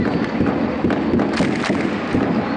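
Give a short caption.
Ice hockey arena crowd celebrating a goal: dense, loud clapping from many hands held overhead over a mass of shouting and chanting voices. A few sharper claps ring out close by.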